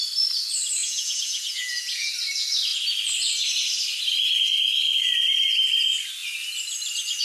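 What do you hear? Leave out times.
Several songbirds singing at once in a forest, with overlapping whistled phrases and fast trills.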